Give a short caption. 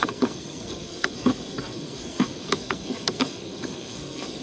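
Chicken pieces sizzling in a small frying pan on a gas-canister camp stove, with the burner hissing steadily.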